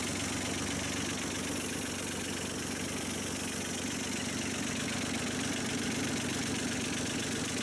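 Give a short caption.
Kubota B8200 compact tractor's diesel engine idling steadily at low rpm.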